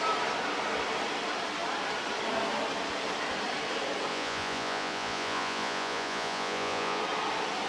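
Indoor swimming pool hall ambience: a steady wash of splashing water from swimmers with faint, indistinct voices mixed in.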